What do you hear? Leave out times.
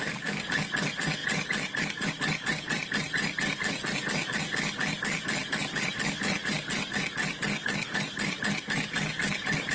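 Glass model steam engine running at speed.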